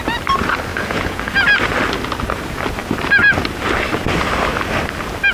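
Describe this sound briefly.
Geese honking.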